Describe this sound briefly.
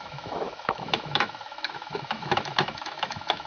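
Irregular small clicks and taps of metal parts being handled on a mini sewing machine's needle plate as its screws are set back in.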